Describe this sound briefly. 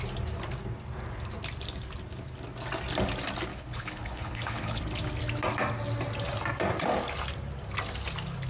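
Water sloshing in a plastic basin in a stainless-steel sink as small lizardfish are rinsed by hand.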